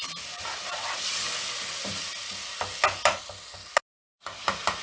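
Onion and tomato masala sizzling in hot oil in a pot while a wooden spoon stirs it, the spoon strokes clicking now and then. The sound cuts out briefly near the end, then the strokes come quick and regular, about four a second.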